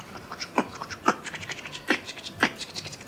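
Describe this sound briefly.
Beatboxing.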